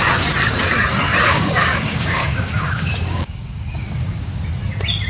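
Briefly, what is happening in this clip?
Long-tailed macaques calling.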